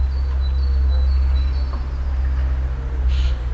Martha-Stein-Weg, Bad Berka, Deutschland - Early Spring in Germany
Binaural recording of a feint sign of early Spring 2021 in a Park in Germany. Best spatial imaging with headphones.
Recording technology: BEN- Binaural Encoding Node built with LOM MikroUsi Pro (XLR version) and Zoom F4.
Landkreis Weimarer Land, Thüringen, Deutschland, 20 February 2021